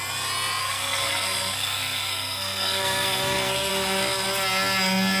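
Cordless oscillating multi-tool switched on and cutting out rotten wooden deck core, a steady buzz that gets louder near the end.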